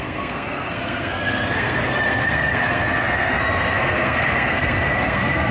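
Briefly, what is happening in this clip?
Jet airliner's engines spooling up for the takeoff roll.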